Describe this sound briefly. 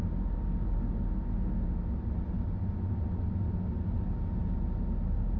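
Car driving at a steady speed: a constant low rumble of tyres and engine, with a faint steady high whine.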